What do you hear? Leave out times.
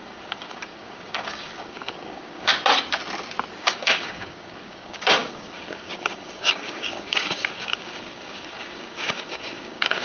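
A tabby kitten pouncing and batting at a pipe-cleaner toy: irregular rustles, scratches and taps of paws and claws on cardboard, paper and a blanket. Several sharper taps stand out.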